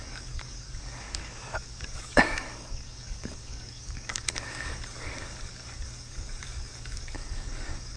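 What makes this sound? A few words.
outdoor ambience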